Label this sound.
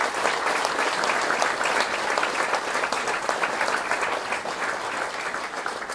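applause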